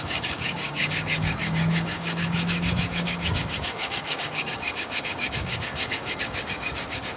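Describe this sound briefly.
Hand-drill friction fire: a mullein spindle twirled back and forth between the palms, its tip grinding into a willow hearth board.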